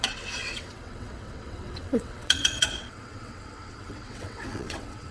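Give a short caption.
Kitchen clatter as food is reheated: pots, plates and cutlery knocking and clinking at irregular intervals over a steady low hum.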